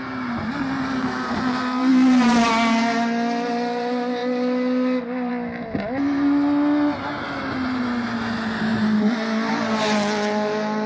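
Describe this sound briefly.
Small hatchback rally cars passing one after another at full throttle on a closed road stage, engines revving high with the pitch stepping at gear changes and peaking as each car goes by.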